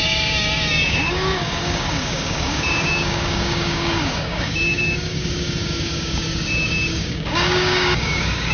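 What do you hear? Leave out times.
Electric motors of a Huina radio-controlled excavator whining in bursts as the boom and bucket move. Each burst holds a steady pitch, and the sound cuts off and changes abruptly several times.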